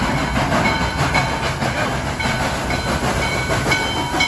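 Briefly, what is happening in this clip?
Western Maryland 1309, a 2-6-6-2 Mallet steam locomotive, approaching and passing close with its train: a steady rumble and hiss.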